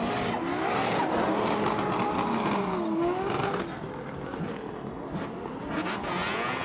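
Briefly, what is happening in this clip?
Competition drift cars running one after another at high revs, the engine note repeatedly climbing and dropping as the throttle is worked through the slide, over tyres screeching in smoke.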